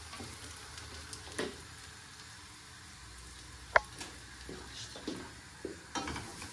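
Food sizzling in a pan on the stove, with a few knocks of utensils and one sharp metallic clink about three and a half seconds in.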